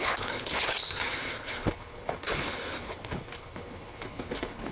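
Steel chisel blade scraping and clicking against the metal plug of a disc detainer padlock as it is levered out against its retaining spring clip. There are a few sharp metallic clicks, the loudest about two seconds in.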